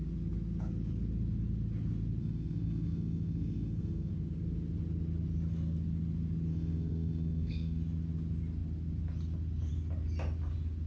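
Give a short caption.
Cat chewing dry kibble and pawing it out of a silicone slow-feeder mat.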